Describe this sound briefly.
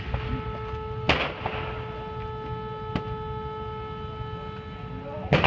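Car on fire giving out sharp explosive bangs.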